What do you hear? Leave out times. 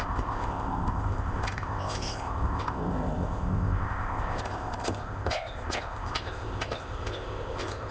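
Heavy tow truck's diesel engine running steadily, with repeated metallic clinks and rattles of chain and rigging being handled.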